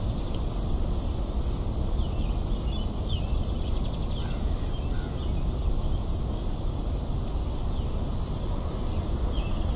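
Outdoor nature ambience: a steady low rumble with small birds chirping here and there.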